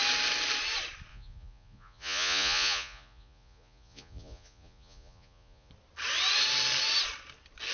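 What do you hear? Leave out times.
Remington Ranger electric chainsaw cutting small fallen limbs in five short bursts.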